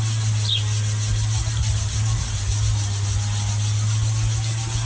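Walking sprinkler running on water pressure: a steady hiss of water spraying from its spinning arm, with a steady low hum underneath.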